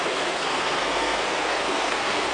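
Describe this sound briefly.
Shallow river rushing over rocks in a riffle.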